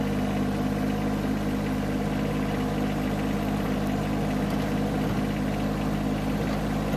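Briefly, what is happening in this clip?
John Deere tractor engine running at a steady speed, heard close up from on the machine.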